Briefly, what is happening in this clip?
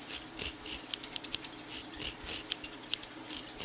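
Bristles of a round hairbrush brushed back and forth across a microphone's metal grille, close up.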